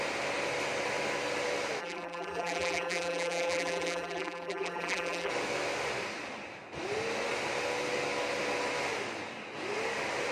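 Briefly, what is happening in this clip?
Electric food chopper with a press-down motor top, running in pulses as it chops green material in its steel bowl.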